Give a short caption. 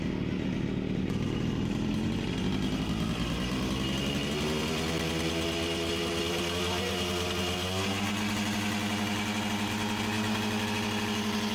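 Yamaha RX 100's 98 cc air-cooled two-stroke single-cylinder engine running and being revved.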